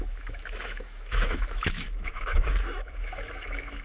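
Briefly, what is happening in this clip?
Sea water splashing and washing over the nose of a surfboard and against a camera mounted on it, with surf churning around the board. Irregular splashes come over a constant low rumble.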